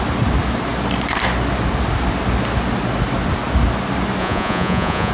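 Small scissors snipping open a ketchup sachet: one sharp snip about a second in, over a steady low background hum.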